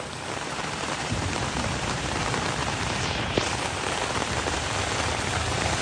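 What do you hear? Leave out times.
Heavy rain pouring onto a wet road, a dense steady hiss.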